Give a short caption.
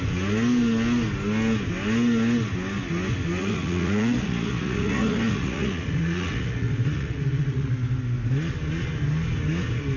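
Mountain snowmobile's two-stroke engine running under the rider, revving up and down again and again as the throttle is worked through deep snow.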